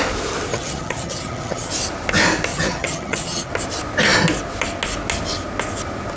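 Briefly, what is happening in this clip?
Chalk tapping and scratching on a chalkboard as an equation is written out: a faint run of quick clicks with short pauses between strokes.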